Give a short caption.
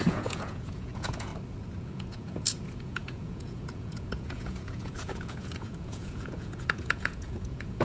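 Scattered light clicks and taps of a small screwdriver and hard plastic parts as screws are driven into a car head unit's button-panel housing.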